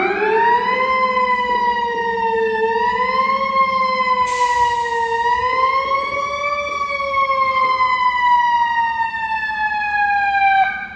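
Fire engine siren wailing. It sweeps up sharply at the start, then slowly rises and falls in pitch and cuts off suddenly near the end. A brief hiss comes about four seconds in.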